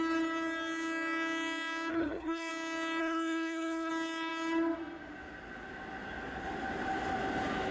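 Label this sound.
freight train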